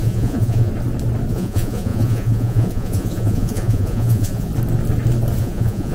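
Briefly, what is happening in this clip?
Fire burning with a steady low rumble and scattered crackles and pops.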